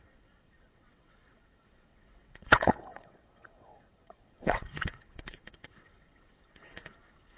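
Sea water sloshing and splashing against a swimmer's action camera at the waterline, with two loud splashes about three and five seconds in, then smaller clicks and lapping as the camera dips under and comes back up.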